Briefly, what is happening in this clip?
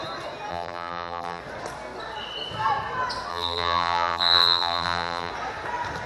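Indoor volleyball play in a large, echoing sports hall: scattered sharp ball hits and bounces, with players and spectators calling out and several brief high-pitched squeaks.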